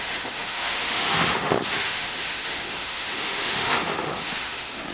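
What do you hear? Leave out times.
A sponge soaked in blue Ty-D-Bol toilet-cleaner liquid being squeezed by hand, squelching as the liquid streams out.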